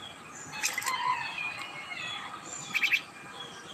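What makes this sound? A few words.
bird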